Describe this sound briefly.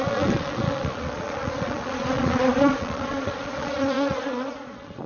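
Honeybees buzzing in a dense crowd close to the microphone: a steady, many-voiced drone with frequent sharp clicks.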